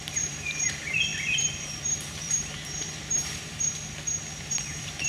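Tropical rainforest ambience: an insect's high, steady trill pulsing about twice a second, with short whistled bird notes about half a second in and again near the end, and a few sharp clicks.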